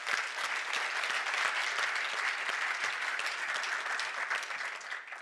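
Audience applauding, many hands clapping steadily, dying away shortly before the end.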